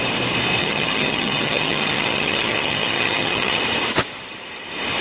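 Steady whirring of running shop machinery, with fixed high tones over an even noise. A sharp click comes about three and a half seconds in, after which the noise briefly drops away and then returns.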